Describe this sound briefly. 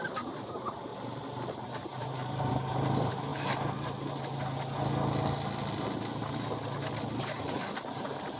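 A vehicle's engine running low and steady as it drives, with strong wind blowing and scattered knocks from the ride.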